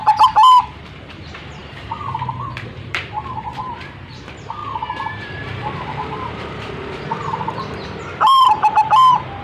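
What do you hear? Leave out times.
Zebra doves (perkutut) cooing.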